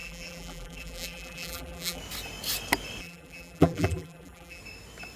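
Scattered clicks and knocks of carrots and potatoes being handled, with a low thud about three and a half seconds in as a potato goes into a clay pot of water. A faint, steady insect trill runs behind.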